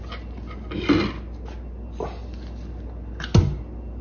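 Light knocks and clinks as trolling-motor parts (armature, shaft and end cap) are handled on a workbench, with one sharper clack about three and a half seconds in, as the end cap comes off the armature shaft.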